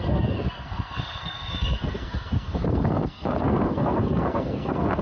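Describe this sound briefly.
The LNER A3 Pacific steam locomotive Flying Scotsman, a three-cylinder engine, working under steam as it approaches and draws level.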